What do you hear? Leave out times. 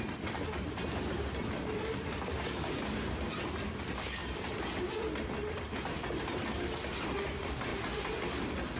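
Loaded grain train's cars rolling past, with a heavy rumble and wheels clattering over rail joints.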